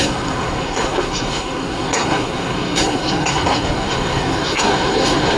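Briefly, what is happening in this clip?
Hand digging tool chopping into dry ground, digging a foundation trench by hand: about seven sharp strikes at an uneven pace.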